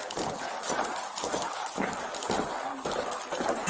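Footsteps walking across a hardwood floor, irregular knocks two or three a second.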